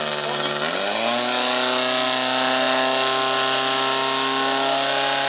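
Portable fire pump engine running hard as it pumps water into the attack hoses. Its pitch dips briefly, climbs about half a second in, then holds at high, steady revs.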